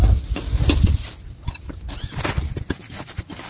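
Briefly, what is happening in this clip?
Scattered rustles, light knocks and clicks of camping gear being handled while a mattress is put into a dome tent.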